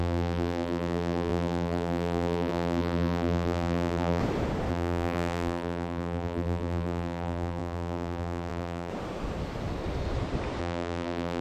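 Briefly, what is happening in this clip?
Rough sea surf breaking and washing over shoreline rocks, a loud, steady rush, with wind buffeting the microphone.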